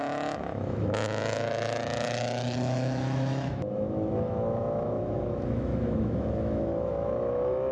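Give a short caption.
Cars accelerating away one after another, their engine notes climbing in pitch through the gears.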